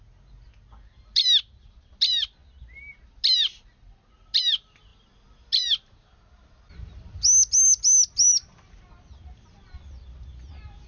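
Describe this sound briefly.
Bar-winged prinia (ciblek) calling.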